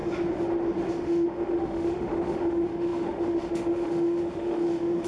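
Delhi Airport Express Line metro train running at speed, heard from inside the carriage: steady rolling noise with a constant low hum, and two faint clicks in the second half.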